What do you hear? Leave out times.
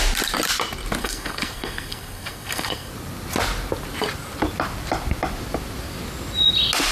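Axe splitting rock-hard firewood on a wooden chopping block.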